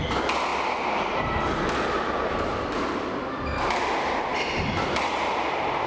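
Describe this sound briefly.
Squash rally.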